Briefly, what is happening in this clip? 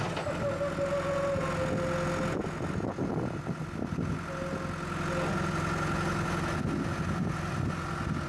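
John Deere 310SG backhoe loader's four-cylinder turbo diesel engine running as the machine drives and works its loader.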